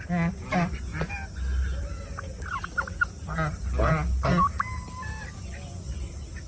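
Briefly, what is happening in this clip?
White domestic tom turkey gobbling while displaying, its feathers puffed out.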